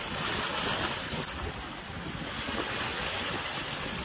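Wind buffeting the microphone over the rush of choppy, whitecapped sea waves around a sailing yacht.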